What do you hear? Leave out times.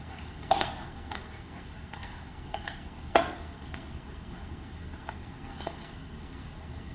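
A large pitbull–German shepherd mix dog gnawing a frozen raw pig's foot: scattered clicks of teeth on frozen bone.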